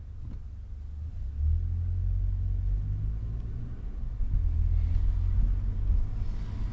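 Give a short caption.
Low rumble of a car's engine and tyres on the road, heard from inside the moving car.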